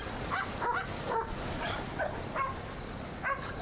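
Small dogs barking and yipping in short, high calls of varying pitch, two or three a second, with a brief lull late on.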